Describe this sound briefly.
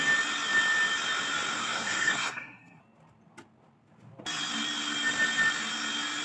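Circular saw cutting through plywood along a straightedge guide: the motor's steady whine with the blade biting the wood.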